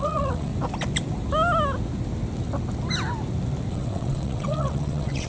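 Baby monkeys calling: three short coos that rise and fall in pitch, spaced a second or more apart, and one call that falls steeply in pitch near the middle.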